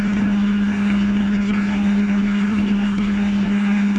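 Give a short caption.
RIB's engine running steadily at low speed under way, a constant hum with the hiss of water along the hull.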